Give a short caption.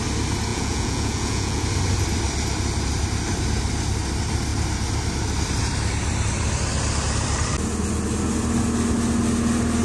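Tractor-driven threshing machine running steadily under load as dry chickpea plants are fed in: the tractor engine and the thresher's drum and sieves make a dense, continuous mechanical noise.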